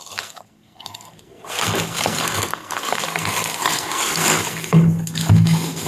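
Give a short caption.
Plastic courier mailer and plastic wrap being cut and torn open by hand: continuous crinkling and rustling with a few sharp clicks.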